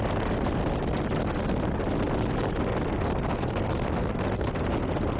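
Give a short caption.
Steady wind rushing over a GoPro microphone on a motorcycle riding on a wet road, with the motorcycle's engine running underneath.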